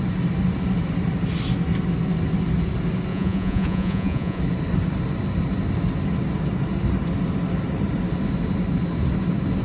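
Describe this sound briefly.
Steady low rumble inside the cabin of an Airbus A319 taxiing, its engines at taxi power and the airframe rolling over the pavement, with a few faint clicks.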